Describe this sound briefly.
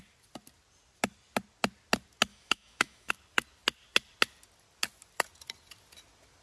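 A piece of firewood used as a baton knocking on the spine of a fixed-blade knife that is driven into a small split of firewood, splitting it into kindling.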